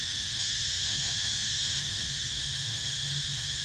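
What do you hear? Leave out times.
Steady high-pitched chorus of insects such as crickets or cicadas.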